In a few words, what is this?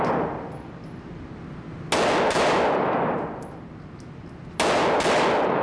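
pistol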